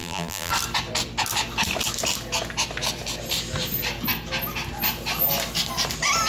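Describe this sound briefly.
Yorkshire terrier panting close by in quick, uneven breaths.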